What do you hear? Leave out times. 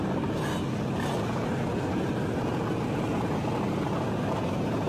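Many small motorcycle engines running and revving together in a dense crowd of underbone bikes, a loud, steady din with voices mixed in.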